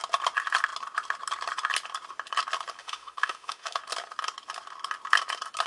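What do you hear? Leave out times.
Short piece of bicycle chain rattling and clinking against the inside of a small pot as it is worked around in GT85 spray to strip off its grease: a rapid, irregular run of small metal clicks.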